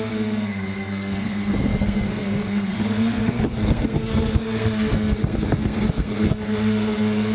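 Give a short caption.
Bambucopter Bluebird tricopter's three electric motors and propellers running steadily, heard through the onboard camera's microphone.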